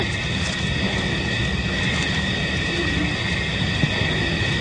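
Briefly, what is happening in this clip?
Steady chorus of night insects trilling, with no change in level.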